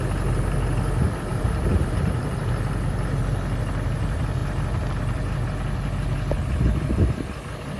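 Ford F-350 dually pickup's engine running at low speed as the truck creeps on gravel, a steady low rumble that eases somewhat near the end.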